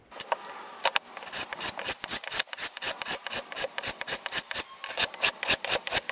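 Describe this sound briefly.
Soft rubbing of a towel wiping a steel cleaver blade.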